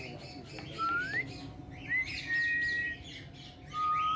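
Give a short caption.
Aviary birds chirping.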